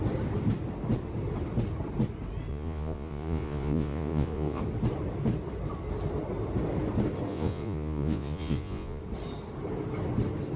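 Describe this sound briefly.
ICF passenger coaches of an express train passing close by at speed, their wheels clattering over the rails in a steady rhythm.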